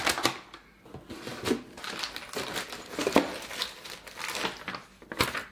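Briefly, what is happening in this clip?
Cardboard and paper packaging being opened and handled, with irregular rustling and crinkling, box flaps, and scattered clinks and knocks as the parts of a projector ceiling mount are lifted out.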